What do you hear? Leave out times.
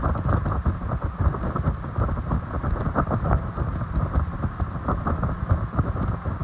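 Heavy wind buffeting the microphone on a speeding powerboat, a loud, steady, low rumble, mixed with the boat's engine and water rushing past the hull.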